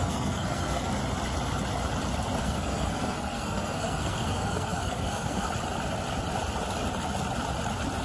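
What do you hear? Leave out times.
Creek water rushing and splashing over a submerged log in a steady, unbroken rush.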